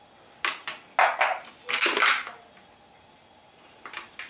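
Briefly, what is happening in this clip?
Clear plastic blister packaging and its cardboard backing being handled and pulled apart: irregular spells of crackling and crinkling, broken by a couple of short pauses.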